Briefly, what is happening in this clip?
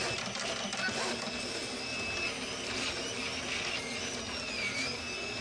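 RepRap 3D printer's stepper motors whining as the print head moves back and forth laying down plastic, the pitch rising and falling with each move, with a few sharp clicks.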